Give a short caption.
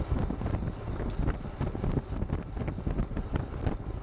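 Wind buffeting a moving GoPro's microphone, a steady low rushing noise while riding along a road.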